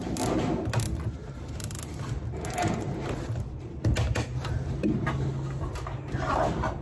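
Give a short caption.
A nylon zip tie being pulled tight around the foil jacket of an insulated flex duct: crinkling foil and ratcheting clicks.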